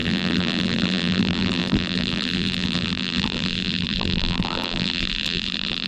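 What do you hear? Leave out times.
Steady hiss of water around a small boat on a river, with a faint steady low hum and a few faint ticks.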